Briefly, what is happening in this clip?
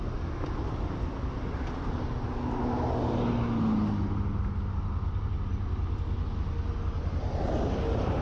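Wind rushing over a camera microphone on a motorcycle riding at road speed, with the engine's steady drone underneath.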